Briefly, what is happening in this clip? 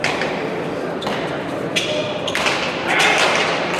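Murmuring crowd in an echoing hall.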